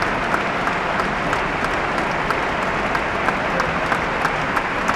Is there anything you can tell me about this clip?
Soundscapes > Urban
#10:55 minuto de silencio por las víctimas de la DANA. #22:25 Primer gol del Valencia (Tárrega; minuto 8 de partido) #28:20 Primer "gol" del Betis (En propia de Hugo Duro; minuto 14 de partido) First part of the match played by Valencia C.F. in Mestalla Stadium. It was a post Dana match, against Betis. Valencia won 4 to 2. You can hear the minute of silence. Recorded using the Sony PCM M10 internal mics in Low Gain setting. With gain between 2 and 3. I still had to tweak the hottest parts with Izotope RX 11. ····················································· Primera parte del partido del Valencia C.F. en el Mestalla. Partido post DANA, contra el Betis. Ganó el Valencia 4 a 2. Se escucha el minuto de silencio. Grabado con los micros internos de la Sony PCM M10 en configuración LOW Gain. Con la rosca entre el 2 y 3. Aún así he tenido que de clipar algún momento con el Izotope RX 11. Exportado en Protools a 16bits para poder subirlo aquí (limita a 1GB).
soccer, valencia, ambiente, Mestalla, estadio, dana, ambient, futbol